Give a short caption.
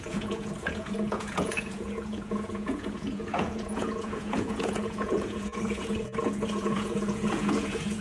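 Scattered light clinks and knocks of metal and plastic as a BMW B48 engine hanging from an engine crane is eased out of the engine bay, over a steady hum from a running machine.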